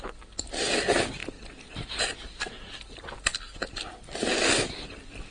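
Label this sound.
noodle slurping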